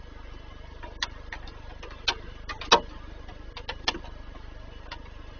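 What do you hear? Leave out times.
Irregular sharp ticks and taps of raindrops hitting the nest box, some louder than others, over a low steady hum.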